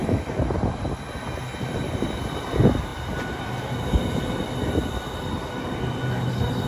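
Southeastern Class 395 'Javelin' electric multiple unit standing at the platform, its onboard equipment humming with a steady low drone and thin high whines. A loud knock about two and a half seconds in.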